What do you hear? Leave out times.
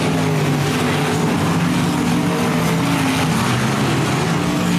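Dirt-track race car engines running at speed on the track, their pitch rising and falling as the cars go around.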